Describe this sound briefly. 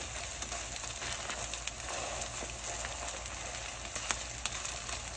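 Egg folded over cheese frying gently in a nonstick pan, a soft steady sizzle, with a few faint clicks of a metal spoon against the pan as the egg is pressed and turned.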